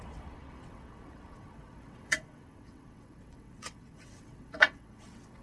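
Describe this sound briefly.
Pruning shears snipping through sunflower stems: three sharp clicks.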